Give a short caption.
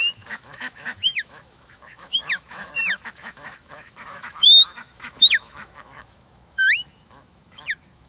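A small flock of domestic ducks calling.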